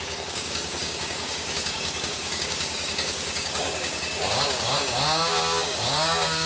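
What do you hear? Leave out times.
Log sawmill running steadily: an engine drone with a fast, even pulse under a high hiss from the saw.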